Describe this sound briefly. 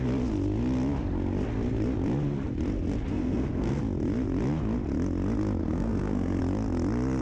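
Motocross bike engine heard up close from the bike itself, revving hard and easing off over and over as it rides a sand track, its pitch rising and falling with each burst of throttle.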